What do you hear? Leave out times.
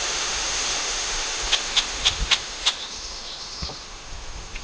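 Outdoor marsh ambience.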